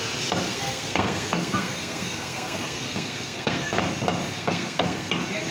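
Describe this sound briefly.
Meat cleavers chopping mutton and bone on wooden butcher's blocks.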